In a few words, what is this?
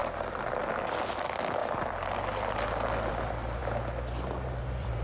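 truck engine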